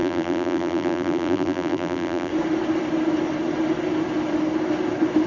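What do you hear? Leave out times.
Metal lathe running with its gearbox under power feed, taking a coarse cut on a cast aluminium workpiece.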